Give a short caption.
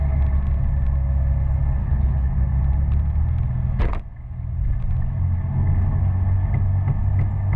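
Kymco Citycom S 300i scooter's single-cylinder engine running steadily at road speed, with wind rushing over the microphone.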